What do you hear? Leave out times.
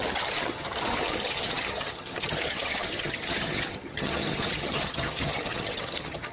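Clear plastic wrapping crinkling and crackling as hands pull and fold it around a rolled print, with many small crackles throughout.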